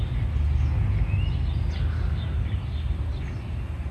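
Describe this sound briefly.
Honeybees buzzing around flowering lavender as a steady low hum. Over it, birds call in the background.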